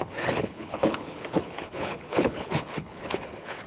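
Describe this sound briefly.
Plastic interior car trim being handled and fitted back into place.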